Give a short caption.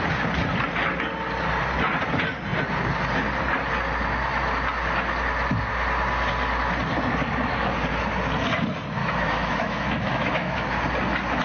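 Hydraulic excavator's diesel engine running steadily under load while its bucket crushes a wood-framed structure. Repeated cracks and crunches of splintering wood and breaking panels are heard throughout.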